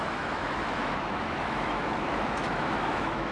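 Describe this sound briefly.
Airbus A380-841's four Rolls-Royce Trent 970 turbofans running at low power, a loud, steady jet engine noise with a low hum, holding even throughout.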